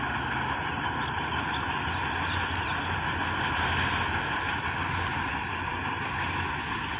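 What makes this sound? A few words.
train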